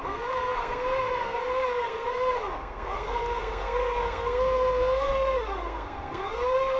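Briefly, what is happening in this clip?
Electric chain hoist motor whining as it lifts a big-block V8 out of an engine bay, its pitch wavering up and down under the load.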